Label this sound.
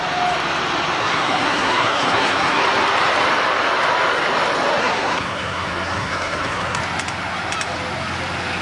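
miniature train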